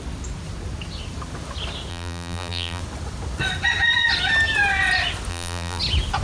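A single drawn-out animal call about three and a half seconds in, lasting about a second and a half and dipping in pitch at the end, over faint outdoor background.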